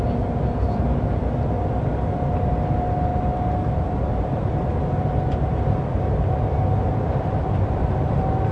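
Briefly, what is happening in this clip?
Shanghai Maglev train accelerating at about 200 to 230 km/h, heard from inside the carriage: a steady rumble and rushing noise with a whine that slowly rises in pitch as it speeds up.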